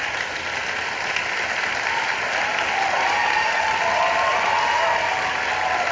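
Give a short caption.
Concert hall audience applauding.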